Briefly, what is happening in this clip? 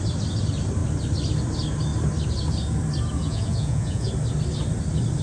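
Outdoor ambience: a steady high buzz with rapid, repeated high chirps over a steady low rumble.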